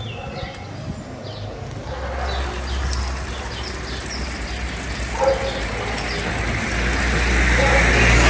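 Small birds chirping, then, after a cut, water trickling from a stone fountain spout, its splashing hiss growing louder near the end over a low steady rumble.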